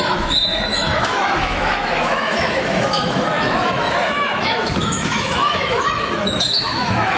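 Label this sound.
buzzer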